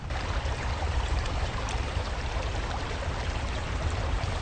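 Shallow creek water running over a rocky shelf: a steady rushing hiss, with a low rumble underneath. It starts abruptly just after the beginning.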